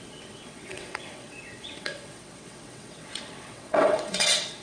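Stainless steel kitchenware clattering: a sharp metallic knock about three and a half seconds in, then half a second later a second, ringing clatter.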